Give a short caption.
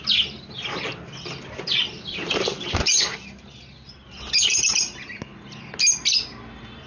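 Newly hatched cockatiel chick peeping from the nest.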